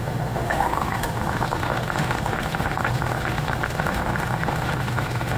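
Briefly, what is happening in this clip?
Tsumire hot pot simmering in a thin aluminium pot on a gas burner.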